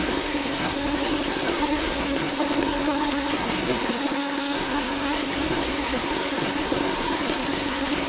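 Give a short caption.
Steady room noise: a low hum with an even hiss, unchanging throughout, with no distinct taps or other events.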